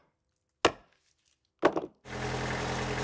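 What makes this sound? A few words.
sawmill engine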